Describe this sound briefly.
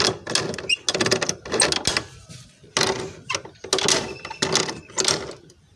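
Hero Honda motorcycle's kick-start lever worked by hand on a kicker that fails to start the bike: rapid, irregular metallic clicking and rattling.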